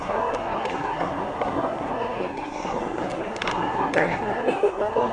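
Background crowd chatter from many people talking at once, with a few short clicks about half a second in and again about three and a half seconds in.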